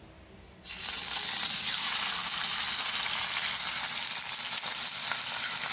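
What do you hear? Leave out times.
Pork steak slices sizzling loudly in hot oil in a frying pan.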